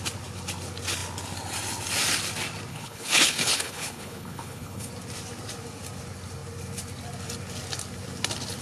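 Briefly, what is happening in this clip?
Bantam chickens rustling in dry leaf litter: scattered small crackles and ticks.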